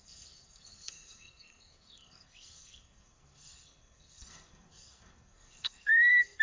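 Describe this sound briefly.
Common iora (cipoh) calling.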